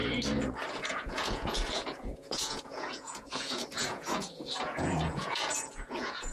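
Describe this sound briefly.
A small Staffordshire bull terrier and larger dogs play-fighting.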